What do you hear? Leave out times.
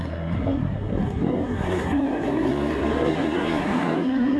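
Motocross dirt bike engine revving hard and falling off again and again as the rider accelerates, shifts and rolls off through the track's turns and jumps, heard close up from on the bike.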